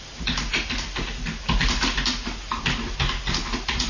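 Typing on a computer keyboard: a quick, irregular run of key clicks as a sentence is typed.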